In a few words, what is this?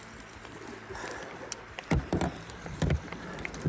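sea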